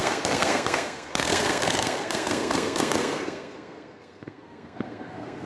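Fireworks going off: a dense run of overlapping bangs and crackles for about three and a half seconds that then fades away, with a few scattered pops near the end.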